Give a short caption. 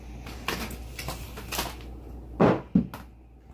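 A screwdriver dropped onto an iPhone 7 lying on carpet.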